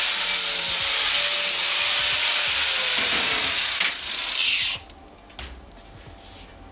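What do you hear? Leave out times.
Angle grinder working stainless-steel exhaust tubing: a loud, harsh grinding over the motor's wavering hum as it takes the load.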